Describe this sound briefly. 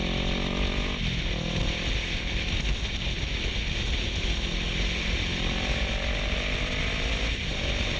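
Kawasaki Versys 650's parallel-twin engine pulling through the gears.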